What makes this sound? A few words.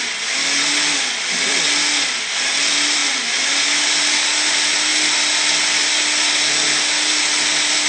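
blender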